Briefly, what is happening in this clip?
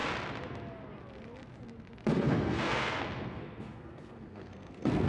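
Fireworks shells bursting overhead.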